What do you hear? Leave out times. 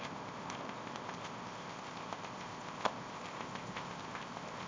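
Light rain falling.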